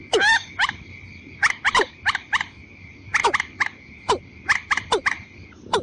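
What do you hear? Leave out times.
Watercock and rail calls played as a bird-lure recording, in a duet. Rapid, irregular clusters of short, sharply falling notes, with a few longer, fuller notes, over a steady high tone.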